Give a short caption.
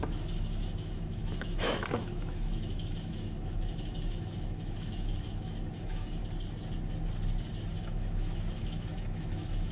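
Metal trimming tool scraping the clay foot of an upturned bowl turning on a potter's wheel, with clay shavings peeling off and dropping, over the steady hum of the wheel's motor. A few sharper clicks stand out.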